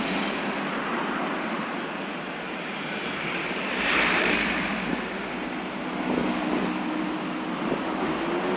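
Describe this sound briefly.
Road traffic on a city street: cars and vans passing close by over a steady rumble of traffic.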